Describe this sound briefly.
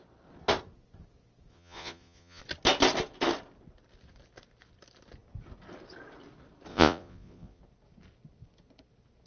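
Packing tape being peeled off the plastic panels and paper tray of a new HP laser printer: short tearing strips, crinkling of the removed tape and sharp plastic clicks, at irregular intervals.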